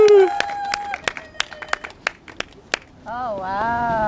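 Rhythmic hand clapping, about three sharp claps a second, stopping just before the three-second mark. A long held sung note fades out about half a second in, and a voice starts up near the end.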